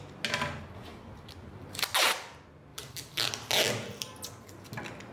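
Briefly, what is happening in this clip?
Adhesive tape being pulled off its roll and torn in short rasping strips, mixed with the crackle of a plastic poster sheet being pressed and smoothed against an aquarium's glass. The sounds come irregularly.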